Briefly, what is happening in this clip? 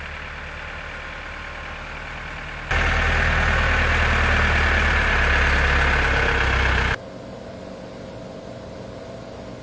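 Tractor engines and pumpkin harvesting machinery running steadily, in several clips that cut abruptly from one to the next, with louder and quieter stretches.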